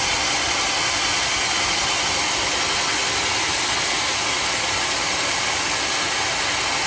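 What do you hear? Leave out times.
Homemade sawmill's blade cutting lengthwise through an old coconut-palm (glugu) log, a steady, loud sawing noise with the machine running under load.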